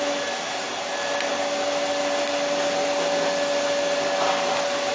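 Steady low hum of a small electric motor running.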